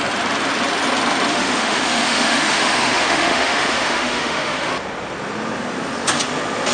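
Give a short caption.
Road traffic around a roundabout: cars and vans passing.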